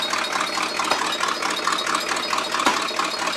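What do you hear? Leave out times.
Chevrolet El Camino's carbureted engine, just caught after a no-start, running unevenly and spitting, a rapid stream of pulses with an occasional louder pop. The owner puts the rough running down to the ignition timing being off.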